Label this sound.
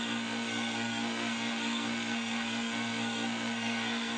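vacuum pump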